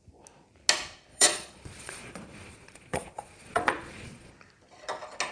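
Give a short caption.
Steel spoons clinking against a bowl and scraping through dry gram flour and cornflour as a pinch of baking soda is tipped in and stirred. The sound is a scattered series of sharp clinks with softer scraping between them.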